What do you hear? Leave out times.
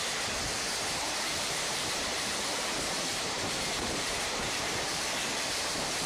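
Mumbai suburban electric multiple unit running at about 95–100 km/h: a loud, steady rush of wind and wheel-on-rail noise. It is mixed with the running of a long-distance express train on the parallel track alongside.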